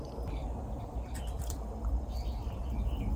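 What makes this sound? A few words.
ambience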